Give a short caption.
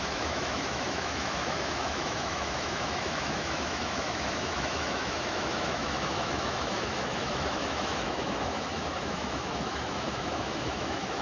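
Steady rushing of water running over rocky rapids and small falls, an even hiss with no break.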